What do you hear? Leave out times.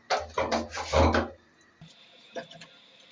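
25-litre electric geyser knocking and scraping against the wall as its mounting-bracket slots are hooked onto the wall fixings.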